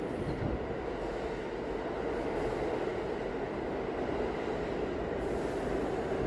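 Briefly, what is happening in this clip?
R46 subway train pulling into an underground station: a steady loud rumble of steel wheels on rail that eases off as the train slows, with a falling whine as it brakes.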